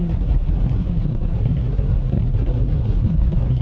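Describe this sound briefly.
Car wash blower dryers blowing at full force on the car to blast the water off, heard from inside the car: a loud, steady rush of air over a strong low hum.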